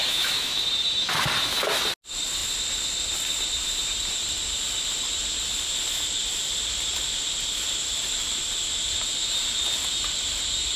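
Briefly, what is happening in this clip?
Insects buzzing in a steady high drone.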